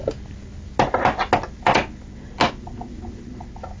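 Workbench handling noises: a quick run of about six short knocks and clicks, starting about a second in, as a Bose three-disc CD changer's housing and a screwdriver are handled, followed by a few faint light ticks.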